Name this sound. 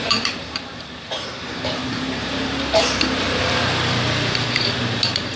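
spoon and bowl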